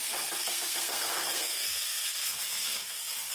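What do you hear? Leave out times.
Frozen peas sizzling with a loud hiss in a hot stainless steel saucepan of sweating onions.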